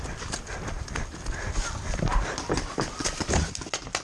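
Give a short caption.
Running footsteps on dirt and dry leaves.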